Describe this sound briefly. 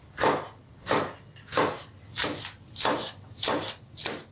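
Chef's knife chopping hot green peppers on a plastic cutting board.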